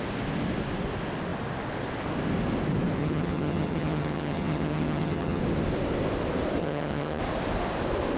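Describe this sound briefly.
Steady rush of whitewater from river rapids, with wind buffeting the microphone in a low rumble.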